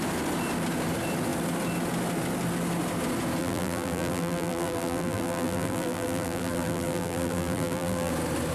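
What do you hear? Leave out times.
Kubota DC-105X tracked rice combine harvester working as it cuts rice, its engine and threshing machinery running steadily under load.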